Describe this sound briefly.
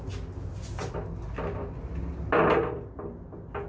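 A frosted glass shower door being handled and moved, with rubbing and a few sharp knocks that ring briefly.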